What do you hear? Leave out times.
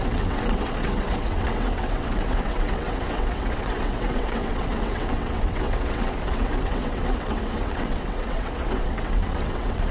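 Steady rain pattering on a window pane, with a low rumble underneath.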